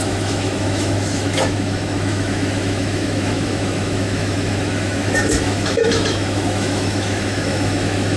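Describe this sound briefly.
Steady low kitchen hum, with a few clinks and knocks of a steel pot and utensils.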